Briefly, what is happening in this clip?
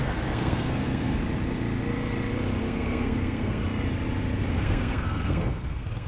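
Dual-sport motorcycle engine running steadily while riding a gravel track.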